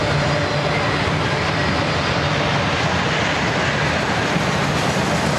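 Freight train of autorack cars loaded with automobiles rolling past at speed: a steady, loud rumble of steel wheels on rail.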